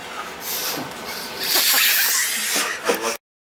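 A person blowing hard into the valve of an inflatable beach ball: a short breathy rush of air, then a longer, stronger one. The sound cuts off suddenly shortly before the end.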